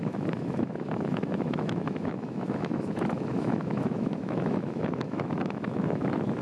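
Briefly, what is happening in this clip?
Wind buffeting the microphone on a moving e-bike: a loud, steady rushing with constant rapid crackling gusts.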